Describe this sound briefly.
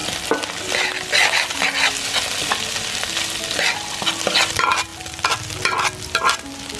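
Metal spatula scraping and clinking against a metal wok as rice and scrambled egg are stir-fried, over a steady sizzle of frying. The scrapes and taps come again and again throughout.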